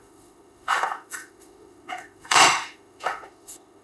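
Yellow plastic Play-Doh mould and clay being handled on a wooden table: about half a dozen short knocks and scrapes, the loudest a little after two seconds in.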